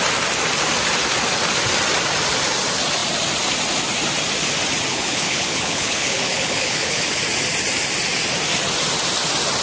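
Small waterfall pouring over rocks into a shallow pool: a steady rush of falling water.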